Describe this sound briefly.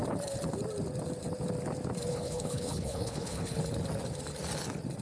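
Onewheel electric board's hub motor whining at a steady pitch that wavers slightly as the speed changes, over a low rumble from the board rolling on a rough dirt trail.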